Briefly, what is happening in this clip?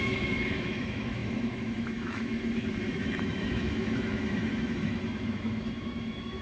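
RRX Siemens Desiro HC double-deck electric multiple unit pulling in alongside the platform.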